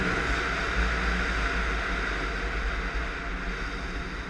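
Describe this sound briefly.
Kawasaki KLR650 single-cylinder four-stroke engine running steadily under way on a gravel road, with wind rushing over the microphone.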